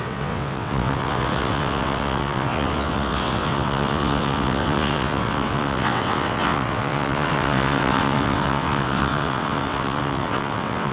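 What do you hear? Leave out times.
Highway traffic of heavy diesel trucks and cars passing.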